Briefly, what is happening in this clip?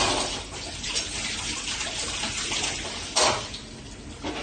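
Aluminium cooking pot and lid clanking a few times over a steady hiss.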